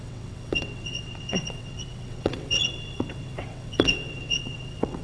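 An elderly woman's slow footsteps with a walking cane knocking on the floor. Her orthopaedic boot gives short high squeaks with the steps, in three clusters.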